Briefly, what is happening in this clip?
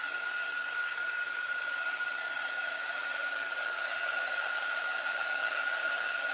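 Handheld craft heat tool (a quick dry tool) running steadily, blowing hot air to dry paint. A steady rush of air carries a constant high-pitched whine.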